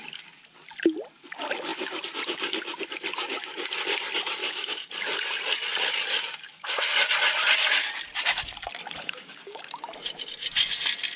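Perforated stainless-steel sand scoop shaken back and forth in shallow water, water sloshing and sand washing out through its holes. The sloshing comes in spells with short breaks.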